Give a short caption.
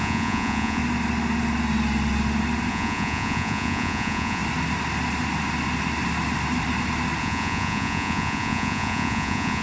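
JCB 205 tracked excavator's diesel engine running steadily as the machine crawls up onto a low-bed trailer, the note swelling slightly a few times.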